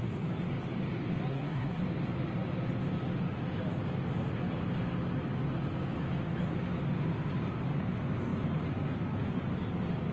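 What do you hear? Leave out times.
Steady city ambience.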